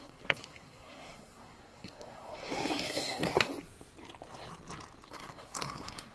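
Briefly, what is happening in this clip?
Close-miked eating of aloo thukpa noodles: slurping and chewing.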